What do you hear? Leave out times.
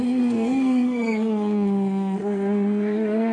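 Peugeot 208 VTi R2 rally car, its naturally aspirated 1.6-litre four-cylinder engine revving hard and changing gear, the note rising and falling as it brakes for and accelerates out of tight bends.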